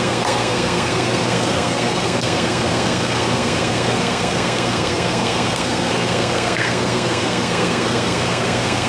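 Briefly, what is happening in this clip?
Steady low hum of laboratory room noise, with a few sharp, light clicks of plastic labware being handled during pipetting.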